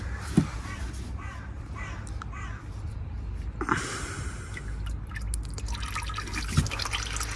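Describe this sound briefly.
Old engine oil dripping and trickling from a loosened spin-on oil filter into a drain container, as scattered small drips.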